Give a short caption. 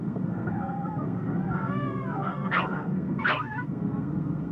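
Two dogs fighting: a small terrier yelping and whimpering in high, wavering cries while a Doberman growls.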